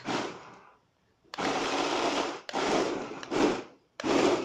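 Electric motors of a Flytec amphibious RC stunt car whirring as its spiral screw drums spin against a wooden floor, in bursts of throttle: a short burst at the start, about a second of quiet, then several longer runs with brief breaks.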